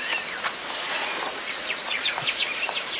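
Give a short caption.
An insect chirping continuously in a fast, even, high-pitched pulse, like a cricket, with scattered bird calls behind it.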